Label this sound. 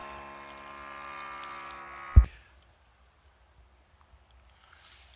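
model airplane engine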